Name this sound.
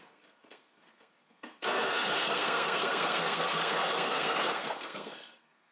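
lawn tractor starter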